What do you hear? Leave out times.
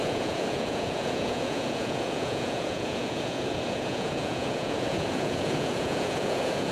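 Steady wind rush over the microphone of a bike-mounted camera on a Triumph Street Triple motorcycle at road speed, with the bike's three-cylinder engine running under it at a steady cruise.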